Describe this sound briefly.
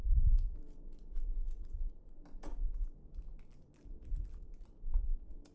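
Hands handling small pieces of food on a wooden cutting board: an irregular run of light taps and clicks, mixed with several dull knocks on the board.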